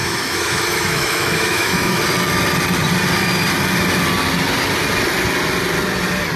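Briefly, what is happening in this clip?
Kubota M6040SU tractor's diesel engine working under load as its front blade pushes dirt, the engine note swelling and easing several times as the load changes.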